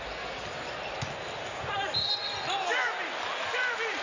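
Arena crowd noise during live basketball play, with the ball bouncing on the hardwood court and short high squeaks in the second half, typical of sneakers on the floor.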